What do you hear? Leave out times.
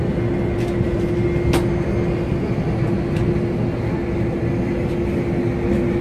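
Steady mechanical hum of airport ground machinery beside a parked jet airliner, with a constant mid-pitched tone and a few faint clicks.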